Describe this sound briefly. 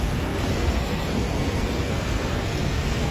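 Crescent Falls, a 27 m waterfall on the Bighorn River, pouring into its pool, with the river's rapids running close by: a steady, even rush of water.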